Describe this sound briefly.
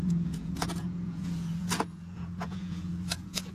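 Metal clicks and clinks of a socket and wrench working the A/C compressor's mounting bolts.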